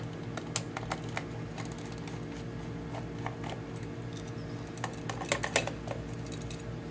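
Light plastic clicks and taps from hands handling a DJI Phantom 2's plastic shell and landing gear, scattered through, with a small cluster of clicks about five seconds in, over a steady low hum.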